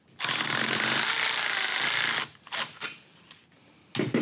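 Milwaukee cordless ratchet running steadily for about two seconds, driving down a bolt-on valve spring compressor on a cylinder head, then a few short clicks and knocks of metal tools being handled.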